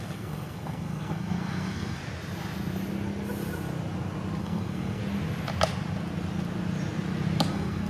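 Outdoor background noise with a steady low hum, like a distant engine, and two sharp clicks a little over halfway through and near the end.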